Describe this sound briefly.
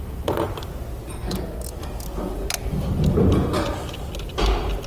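Hand ratchet and socket loosening intake manifold bolts: repeated short runs of ratchet clicking and metal tools clinking, with a low steady hum underneath.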